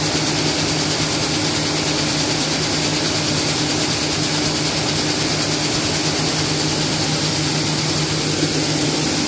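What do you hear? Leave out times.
Seed-processing machinery running steadily, a specific gravity separator with grain moving over its deck alongside a bucket elevator: a constant low hum over an even hiss.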